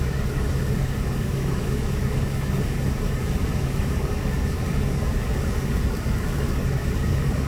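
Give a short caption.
Truck engine and road noise heard inside the cab while driving on the highway: a steady low drone.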